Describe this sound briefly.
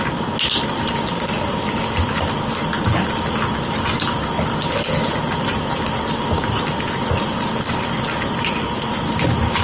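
Four kittens eating from bowls: faint, scattered small clicks and smacks of chewing and lapping, with now and then a sharper, louder click.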